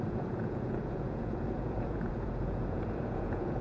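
Steady road and engine noise of a car heard from inside the cabin while it drives slowly, at about 20–25 mph, in slowing traffic: an even low rumble with no sudden events.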